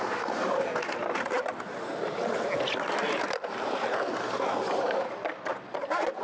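Skateboard wheels rolling steadily through a concrete bowl. The rolling is broken by sharp clacks of the board and trucks hitting the concrete, about one and three seconds in, then three more close together near the end.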